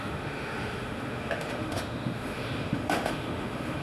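Soft scraping and light clinks of a steel plate against a steel bowl as grated coconut is brushed off the plate by hand, with a sharper clink about three seconds in.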